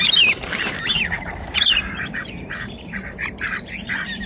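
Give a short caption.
Birds calling at close range while being hand-fed: a young black swan and an adult black swan with many short, high chirps and squeaky, gliding calls.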